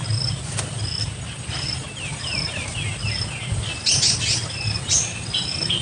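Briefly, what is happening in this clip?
Outdoor insect and bird sounds.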